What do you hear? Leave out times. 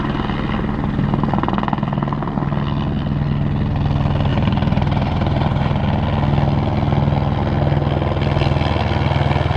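Helicopters in flight, with turbine and rotor noise. For the first two-thirds a twin-turbine Sikorsky S-76 passes overhead and low. After a sudden cut, a single-engine Airbus AS350 Squirrel flies overhead with a steadier low hum.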